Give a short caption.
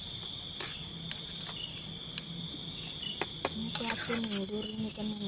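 Tropical forest insect chorus at night: crickets keep up a steady high-pitched drone.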